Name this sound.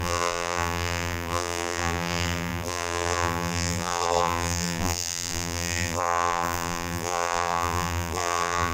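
breathing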